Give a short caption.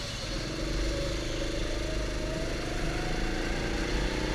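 Go-kart engine running hard.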